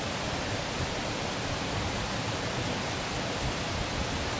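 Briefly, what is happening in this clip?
Shallow stream flowing over rocks and stones: a steady, even wash of running water.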